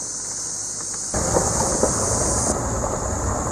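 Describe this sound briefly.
A steady high-pitched insect chorus.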